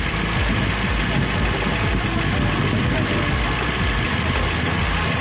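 Toyota Rush engine idling steadily, heard up close from the open engine bay.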